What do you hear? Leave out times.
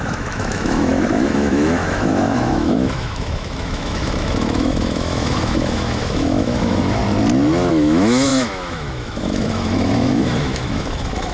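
Enduro dirt bike engine, heard from the rider's helmet as the bike is ridden, revving up and falling back again and again with the throttle.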